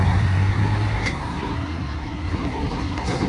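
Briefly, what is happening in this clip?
Diesel engine of a Hydra mobile crane running, its revs rising and falling in steps as the crane moves.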